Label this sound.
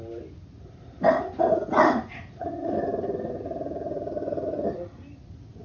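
dog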